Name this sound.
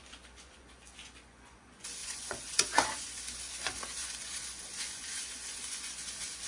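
frying pan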